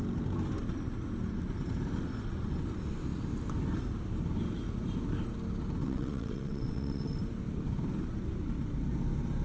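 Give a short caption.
1985 Vespa P150S's single-cylinder two-stroke engine running under way, mixed with wind and traffic.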